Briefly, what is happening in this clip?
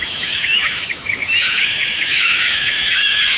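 Begging calls of yellow-vented bulbul nestlings.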